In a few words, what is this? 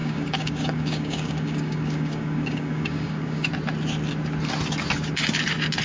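RC car handling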